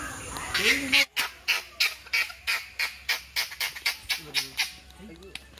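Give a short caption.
Dry kindling crackling as it is lit in a brick stove.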